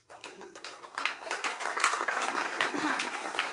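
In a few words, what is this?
applause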